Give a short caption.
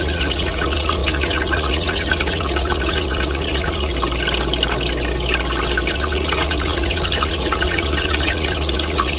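Aquarium water bubbling steadily from a rising column of air bubbles, over a steady low hum.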